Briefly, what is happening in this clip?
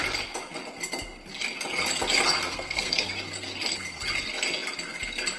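Ice cubes clinking and rattling against a cut-glass mixing glass as a metal bar spoon stirs a cocktail: a steady stream of quick glassy clinks.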